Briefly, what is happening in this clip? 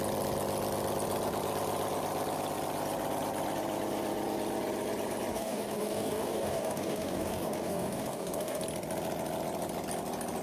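Kawasaki Z1-based 1396cc six-cylinder engine with a 120-degree crank for even firing, running on the bench with no exhaust headers.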